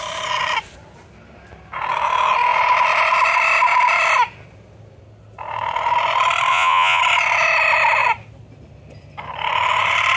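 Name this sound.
rooster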